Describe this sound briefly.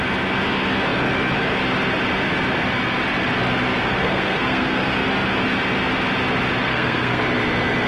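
Electric motor and propeller of a radio-controlled ParkZone Super Cub model plane in flight, heard from a camera mounted on the plane: a loud steady whine over a constant rush of noise, its pitch shifting slightly a few times with the throttle.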